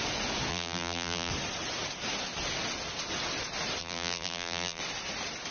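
Heavy rain mixed with hail: a steady, dense hiss with many small ticks of hailstones striking surfaces.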